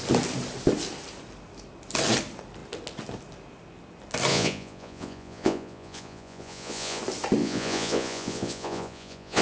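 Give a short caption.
Packing tape being peeled and torn off a cardboard box, heard as a long run of short, irregular ripping and crackling strokes, with the cardboard lid rustling as it is pried open.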